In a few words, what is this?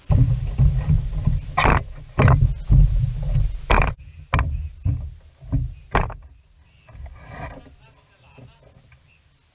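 footsteps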